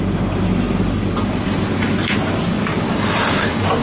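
A steady low engine hum that fades out about one and a half seconds in, followed by a sharp click and a few lighter knocks as the plastic funnel and jerry can are handled.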